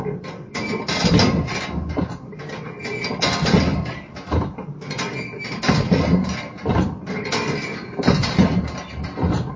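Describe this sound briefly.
Irregular handling noise.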